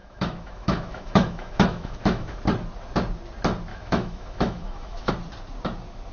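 Power hammer striking a red-hot billhook blank held in tongs, a steady run of blows at about two a second. The sound is muffled by a finger over the microphone.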